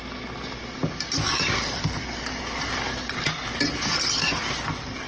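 Slotted spatula stirring mutton pieces through thick masala in a pressure cooker pot, with scattered clacks and scrapes against the pot's side and a light sizzle underneath.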